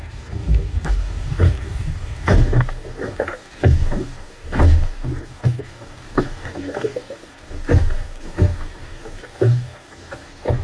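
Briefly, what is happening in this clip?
Oars working a boat rowed Venetian style (voga veneta).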